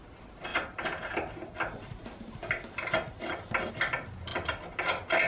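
Socket ratchet wrench clicking in short, irregular strokes as a fastener is worked loose at the rear axle of a Derbi 50cc motorbike.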